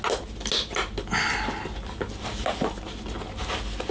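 Hands working a rubber RC tyre onto a chrome-plated wheel: a few light clicks and taps, with a short rubbing scrape about one and a half seconds in and two more clicks near the end.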